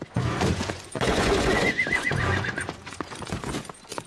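Drama soundtrack: a horse whinnies, one wavering call about two seconds in, over the noise of a scuffle with repeated sharp blows.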